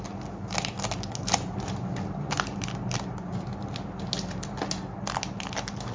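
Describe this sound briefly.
Crackling and crinkling of foil Pokémon booster-pack wrappers being handled and slit open with a hobby knife, with playing cards shuffled in the hand, in many short irregular rustles and clicks. A steady low hum runs underneath.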